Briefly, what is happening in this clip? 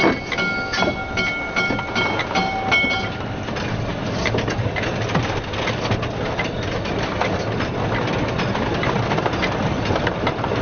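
Steam locomotive Spreewald under way.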